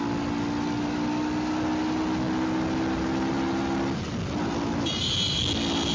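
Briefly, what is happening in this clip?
Yamaha R15's single-cylinder engine through a loud exhaust, held at steady revs while riding.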